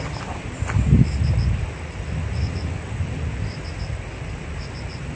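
Crickets chirping in short groups of two or three pulses about once a second, over a steady thin high-pitched hum and a low rumble. There is a brief knock about a second in.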